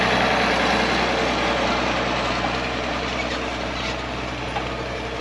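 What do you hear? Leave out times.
International Harvester 1206 tractor's diesel engine running steadily.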